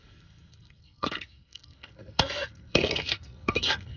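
Metal ladle clinking and scraping against the pot and a ceramic bowl as thin curry is ladled out. There are four or so sharp clinks over a few seconds, with some splashing of the liquid.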